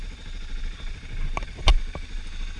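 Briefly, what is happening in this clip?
BMW F650GS Dakar's single-cylinder engine idling steadily.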